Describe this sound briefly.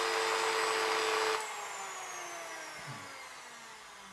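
Parkside PFBS 160 B2 rotary multi-tool motor running at its top speed of about 40,000 RPM with a loud high whine.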